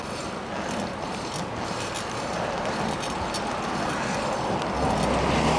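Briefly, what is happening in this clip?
A motor vehicle passing close by.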